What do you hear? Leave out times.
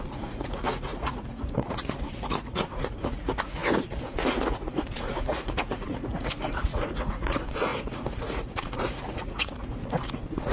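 Close-miked eating sounds: crispy food crunching as it is torn apart and bitten, with chewing, in a steady run of sharp crackles and crunches.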